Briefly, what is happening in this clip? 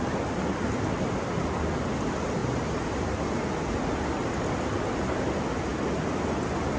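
Steady rushing background noise of a busy shopping-centre hall, with faint voices now and then.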